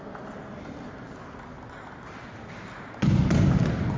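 Table tennis ball clicking against paddles and bouncing on the table as a rally starts about three seconds in, with a dull thump as it begins. Before that, only faint scattered ball clicks from other tables in a large hall.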